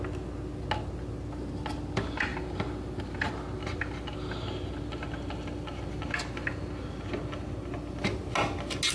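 Sparse, faint clicks and ticks of a screwdriver and small metal parts being worked inside a desktop PC case, a few seconds apart, with two sharper clicks near the end, over a faint steady hum.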